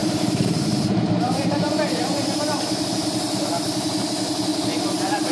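Air compressor running steadily with a fast, even pulse, supplying air to a paint spray gun.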